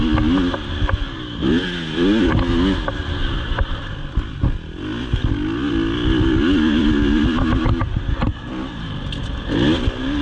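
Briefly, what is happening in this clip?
Motocross bike engine heard from on the bike, revving up and dropping back again and again through the corners and straights.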